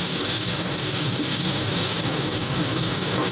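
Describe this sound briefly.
Diced beef sausage and garlic sizzling in hot oil in a pan, stirred with a wooden spatula that scrapes and clicks against the pan now and then.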